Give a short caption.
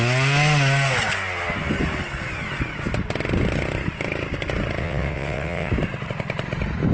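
Beta trials motorcycle engine blipping and revving as the bike picks its way up over rocks.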